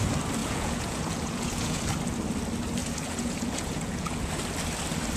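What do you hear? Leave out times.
Steady wind rumbling on the microphone over water lapping and splashing on open water, with no single event standing out.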